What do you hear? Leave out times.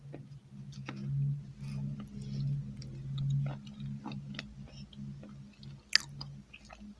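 Close-miked chewing and wet mouth sounds of someone eating a soft cream dessert from a spoon, with many small scattered clicks, over a low steady hum.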